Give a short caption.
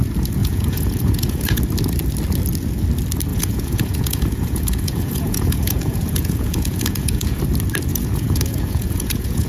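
Firewood burning in a small fire stand, crackling with scattered sharp pops.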